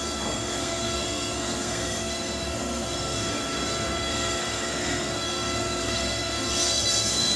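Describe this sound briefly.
Table saw ripping maple boards into strips, with a power feeder pushing the stock through the blade. The cut runs steadily, the motor's whine under the noise of the blade in the wood.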